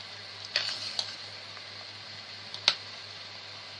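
A metal spoon knocking lightly against a stainless steel pot of boiling strawberries and sugar: three short clicks, the loudest about three seconds in, over a steady low hiss.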